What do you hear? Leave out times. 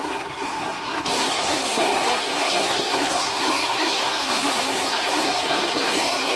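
Rotary buffing tool with an abrasive wheel grinding rubber off a truck tyre sidewall to prepare a crack for repair.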